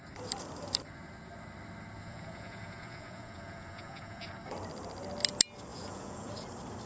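Steady background hiss with a few sharp clicks near the start and a louder pair of clicks a little past four and a half seconds in, from handling the camera.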